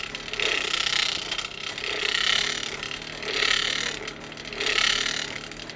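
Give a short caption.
Coal forge blower pushing air into the fire.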